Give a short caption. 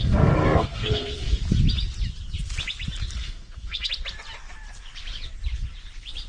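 Cattle mooing.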